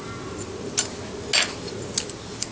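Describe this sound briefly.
Small metallic clicks and taps as the ignition coil and its wiring are handled and worked loose on a Kawasaki KF100 engine's aluminium crankcase. About a dozen scattered clicks.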